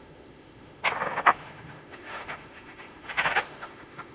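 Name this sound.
bench assembly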